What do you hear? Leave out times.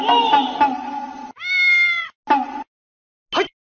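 A cat meowing several times: two longer, steady-pitched meows and a few short ones in between.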